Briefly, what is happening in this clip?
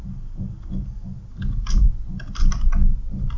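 Computer keyboard typing in short, irregular bursts of key clicks, with pauses between them, over a low background hum.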